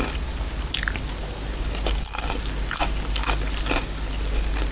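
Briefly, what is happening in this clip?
Close-miked eating of crispy chicken hawawshi: the baked bread crust crunches and crackles as it is bitten and broken, with wet chewing in between. Sharp crunches come irregularly throughout, several at a time, over a steady low hum.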